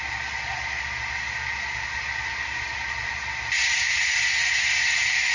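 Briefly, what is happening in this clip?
Steam hiss from the Tsunami DCC sound decoder of an Sn3 brass K-27 model steam locomotive, played through its small onboard speaker.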